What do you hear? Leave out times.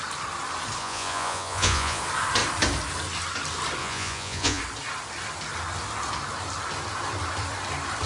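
Handheld shower head spraying water over a dog's fur in a bathtub, a steady hiss. A few knocks and thumps sound against the tub now and then.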